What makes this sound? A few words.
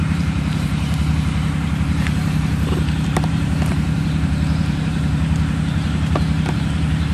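engine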